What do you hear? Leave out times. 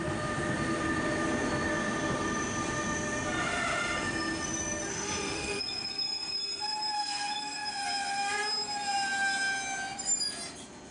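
Electric-hauled intermodal freight train (GTS, class E483 locomotive) rolling into the station and braking to a halt. A low rumble gives way to loud, steady high-pitched squealing from the wheels and brakes in several tones.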